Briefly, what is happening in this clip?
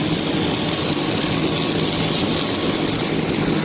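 Twin-screw food extruder and its crimping and cutting rollers running steadily on a core-filled snack line: an even mechanical hiss over a low hum.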